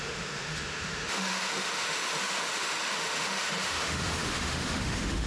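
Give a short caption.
Heavy rain pouring steadily.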